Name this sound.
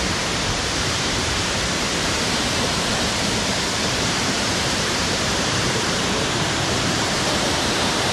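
waterfall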